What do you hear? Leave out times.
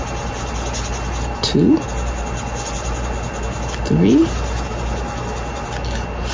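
Colored pencil scratching on a paper tracker, with a few short low hums that rise in pitch.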